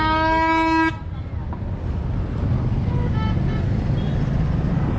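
A plastic toy party horn blown in one long steady note that drops to a lower note and cuts off about a second in, followed by the low rumble of street traffic with cars and motor-tricycles.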